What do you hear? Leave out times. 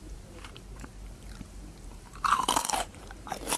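A person biting into and chewing cucumber.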